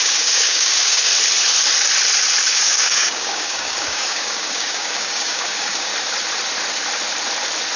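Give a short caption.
Mountain stream of snowmelt water splashing and rushing over rocks in a steady, hissing flow.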